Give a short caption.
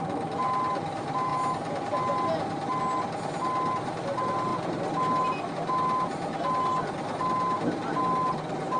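Caterpillar 950 wheel loader's reversing alarm beeping steadily in a regular on-off rhythm over its diesel engine running.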